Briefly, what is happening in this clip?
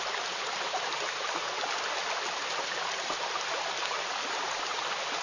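Running water of a stream: a steady rush and splash without the rise and fall of breaking waves.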